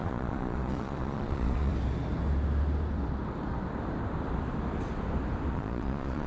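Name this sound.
traffic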